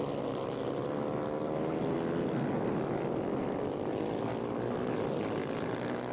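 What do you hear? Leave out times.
Several 250 cc racing kart engines buzzing together, their pitches repeatedly rising and falling as the karts accelerate and back off through the corners.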